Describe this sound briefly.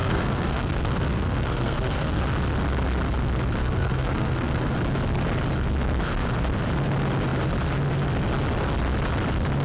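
Yuneec Q500+ quadcopter's electric motors and propellers running in flight: a steady, very loud low hum under a heavy hiss.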